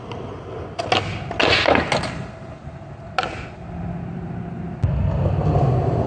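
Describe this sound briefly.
Skateboard on concrete.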